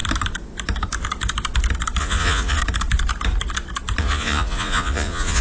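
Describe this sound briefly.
Fast, continuous typing on a Keychron V1 75% mechanical keyboard with Gateron Milky Yellow linear switches and thick PBT Cherry-profile keycaps, an unmodded board in the upper clack territory.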